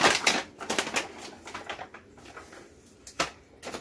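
A quick run of light clicks and taps in the first second or so, then a few single knocks.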